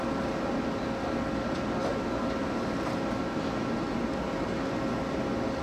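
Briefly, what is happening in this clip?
Heavy machinery running steadily.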